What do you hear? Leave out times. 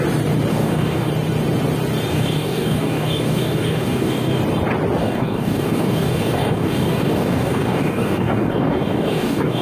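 Motorcycle engine running steadily while riding in a group of motorcycles.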